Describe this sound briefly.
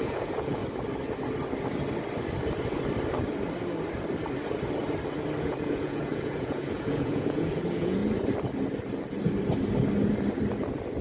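Train horn.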